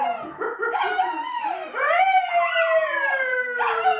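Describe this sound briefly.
A man and a poodle howling together: a string of long howls that each fall in pitch.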